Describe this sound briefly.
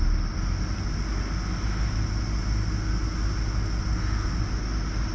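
Steady low mechanical hum and hiss of a farrowing barn.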